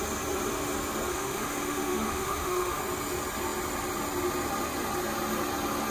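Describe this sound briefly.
Steelmaster SM-H620HA automatic mitre bandsaw running steadily, its blade cutting slowly down through a timber section, a steady even hum throughout.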